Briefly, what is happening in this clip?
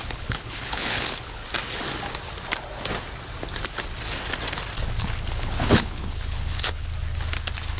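Tea shoots and leaves being snapped off the bushes by hand.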